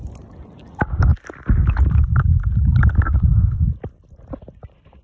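River water sloshing and splashing right at the microphone as a hand releases a brown trout underwater: a loud low rumble with small clicks and splashes for about three seconds, starting about a second in and stopping sharply near the four-second mark.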